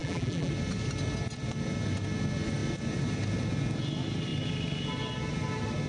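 Steady, loud street-stall noise: a low mechanical rumble under an even hiss, with faint voices and a brief higher tone about four seconds in.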